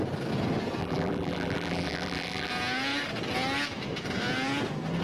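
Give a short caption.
Small snowmobile engines running. One is revved several times, its pitch sliding up with each blip.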